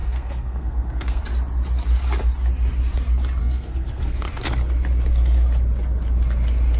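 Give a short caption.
Handling noise of a motorcycle intercom being fitted into a helmet: scattered sharp plastic clicks and rustles as parts are pressed into the liner, over a steady low rumble.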